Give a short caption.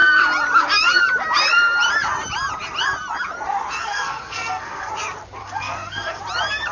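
Several Dalmatian puppies whining at once: many short, high-pitched, arching cries overlapping one another without a break.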